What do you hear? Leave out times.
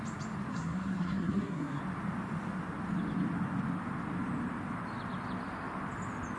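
Outdoor ambience.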